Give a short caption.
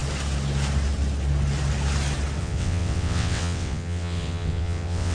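Boat engine running steadily, a low hum, with wind gusting on the microphone and water splashing against the hull.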